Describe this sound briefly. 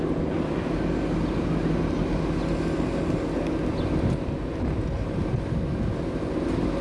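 Canal tour boat's engine running at steady cruising speed, heard from on board as a constant low drone with steady tones.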